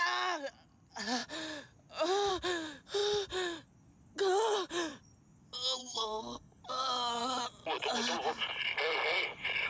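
A person's voice moaning and wailing without clear words: a string of drawn-out cries, each rising and falling in pitch, with short breaks between them.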